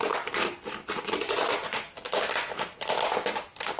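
Scissors cutting off excess self-adhesive sandpaper from a longboard sander: an irregular run of sharp snips, several a second.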